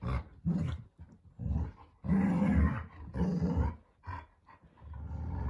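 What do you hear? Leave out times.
Alaskan malamutes, an adult and a puppy, growling and grumbling in rough play.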